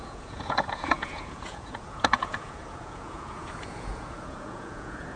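A fishing keepnet being handled in shallow river water: a few sharp clicks and short rattles about one and two seconds in, then a soft, steady wash of water.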